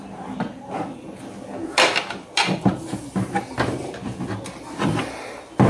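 Scattered clicks and knocks of plastic parts being handled, the loudest cluster near the end as the TV's plastic back cover is lifted into place.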